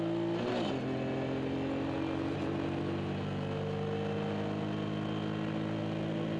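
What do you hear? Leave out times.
Race car engine heard from inside the cockpit, revving up in repeated rising steps through the gears and falling back between them.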